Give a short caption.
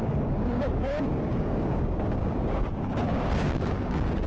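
Wind buffeting an onboard camera microphone and water rushing past the hull of the Vestas Sailrocket speed-sailing boat at high speed: a loud, steady rush.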